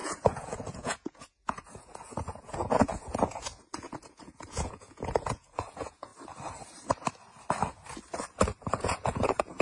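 Rapid, irregular scratching, crinkling and tearing as a cat claws and bites at a hole in paper, with a brief break about a second in.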